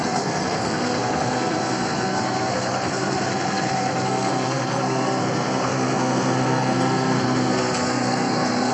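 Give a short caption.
Mahindra Yuvraj 215 tractor's single-cylinder diesel engine running steadily under load, driving a thresher through its rear shaft, with the thresher's steady mechanical whirr mixed in. It gets a little louder.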